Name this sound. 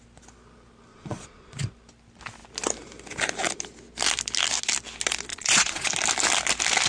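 card pack wrapper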